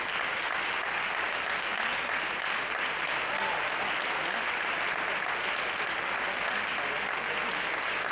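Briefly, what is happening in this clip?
Audience applauding: a steady, fairly faint patter of many hands clapping.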